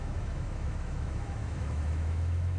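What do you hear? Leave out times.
Light single-engine airplane's piston engine and propeller droning loudly in the cockpit.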